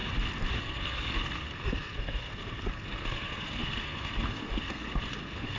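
Windsurf board sailing fast over choppy water: a steady rush of water and wind buffeting the microphone, with a few short low thumps as the board slaps the chop.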